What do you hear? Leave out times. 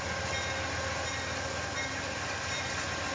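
Amtrak passenger train, led by a GE P42DC diesel locomotive, passing close by at speed: a steady loud rush of steel wheels on the rails as the coaches roll past.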